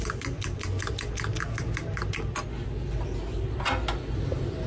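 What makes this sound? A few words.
utensil in bowl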